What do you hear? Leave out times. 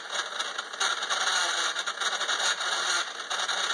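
Bevel gear set in an open engine crankcase half, spun on its shaft by a hand-held power drill: a loud, steady mechanical whir with a constant fine clatter. This is the gear noise being checked.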